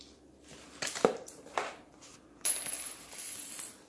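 Coins clinking into a plastic toy coin-operated machine: a few light clicks and rattles about a second in, then a steady high-pitched whir for about a second.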